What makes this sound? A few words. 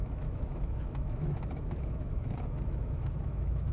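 car interior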